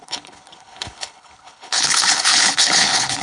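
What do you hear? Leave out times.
Dried whole cloves poured from a plastic bag into a plastic cup.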